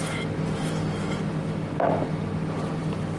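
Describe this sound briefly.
Wooden rolling pin rolling and rubbing quietly over puff pastry dough on a silicone mat.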